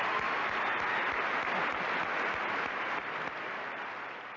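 Auditorium audience applauding, a dense steady clapping that slowly dies down and fades out near the end.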